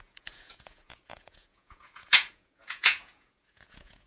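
Airsoft pistol firing two sharp shots about 0.7 s apart, amid faint scattered clicks and knocks.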